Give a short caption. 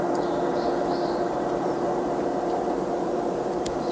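Ilyushin Il-76TD-90VD's PS-90A76 turbofan engines running at taxi power, heard at a distance: a steady hum with a couple of held tones. Faint high chirps come and go over it.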